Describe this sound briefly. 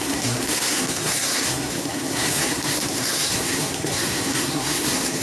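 Irregular crunching and rustling over a steady low hum.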